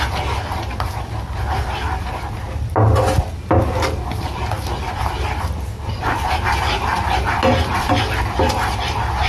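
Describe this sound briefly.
A spatula stirring and scraping a thick mixture of reduced milk and milk powder around a nonstick frying pan, working the powder in so it blends without lumps. There is a steady rhythmic swishing, with a dozen or so short knocks as the spatula hits the pan.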